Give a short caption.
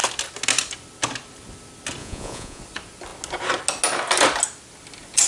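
Hands handling the parts of an opened PS4 console: irregular rustling and crinkling of a thin plastic sheet.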